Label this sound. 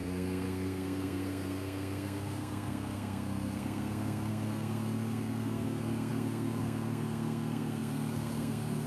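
jet ski engine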